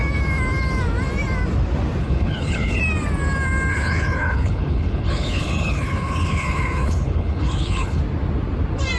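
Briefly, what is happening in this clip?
Tabby kitten meowing repeatedly: about five high meows, most of them long and drawn out and falling in pitch, the fourth one short. A steady low background noise runs underneath.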